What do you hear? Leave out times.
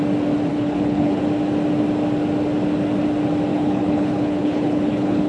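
Hair dryer running steadily: an even rush of air over a constant motor hum.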